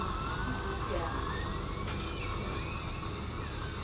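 Steady low hum and hiss of dental equipment running, with a faint thin whistle that wanders slowly up and down in pitch.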